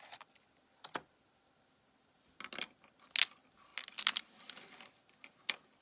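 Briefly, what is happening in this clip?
Crayola Twistables plastic colored pencils being handled: they click and clatter against each other and onto the paper and table.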